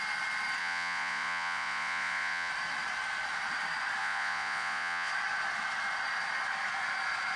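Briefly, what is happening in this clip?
N scale model train with DCC sound running: a steady, even hiss with a few faint steady tones through it and no clear beat.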